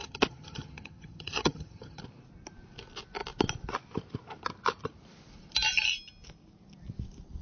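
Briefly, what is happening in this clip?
Rotary rock-tumbler barrel being opened by hand: a string of small metal clicks, clinks and scrapes as the lid nut, washer and metal lid are worked loose.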